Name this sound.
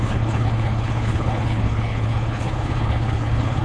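motorcycle engine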